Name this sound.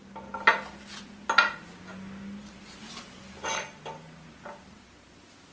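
drill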